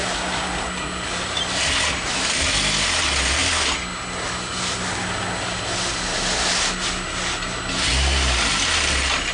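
Electric sewing machine running and stitching through fabric, with a steady hum and two louder runs, about two seconds in and again near the end.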